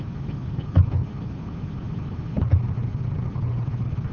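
A few short computer mouse clicks over a low steady hum.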